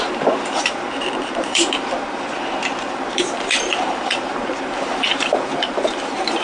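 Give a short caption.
Sharp plastic clicks and snaps from the ARCHECORE Wolf Freki transforming figure as its parts are folded by hand and clicked into place, converting it into a fist. The clicks come irregularly, about a dozen.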